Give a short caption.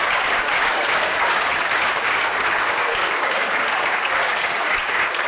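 Audience applauding: many people clapping steadily and loudly.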